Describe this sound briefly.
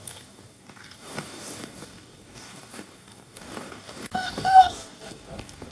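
Black Labrador licking a person up close: a run of wet tongue and mouth sounds.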